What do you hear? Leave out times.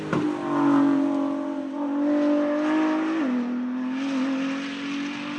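2017 Ford GT's 3.5-litre twin-turbo EcoBoost V6 accelerating hard past on the hillclimb.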